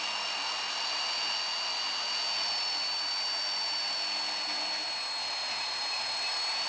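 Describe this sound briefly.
Portable bandsaw running steadily as it cuts through the centering bushing of a driveshaft flange: a high, steady whine over a hiss.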